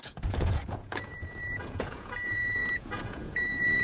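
A car's warning chime, the kind that sounds with a door open, beeping three times, each beep about half a second long and roughly once a second. A sharp knock comes just after the start, and the beeps sit over rustling and knocks as someone climbs out of the car.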